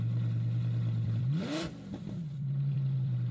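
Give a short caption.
A Ford Mustang's straight-piped engine.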